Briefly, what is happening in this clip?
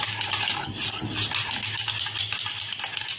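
Metal wire whisk beating wet cake batter in a ceramic bowl: a fast, continuous run of light clinks and scrapes of the wires against the bowl.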